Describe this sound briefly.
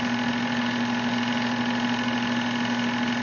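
Sears Tower home-movie projector running, a steady mechanical hum with a strong constant tone from its motor, fan and film drive.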